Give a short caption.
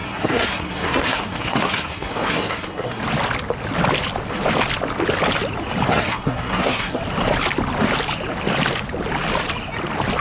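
Heavy rain.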